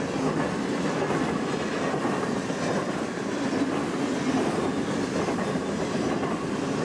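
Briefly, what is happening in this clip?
Covered grain hopper cars of a freight train rolling past: a steady rumble of steel wheels on rail, with a regular clickety-clack of the wheel sets.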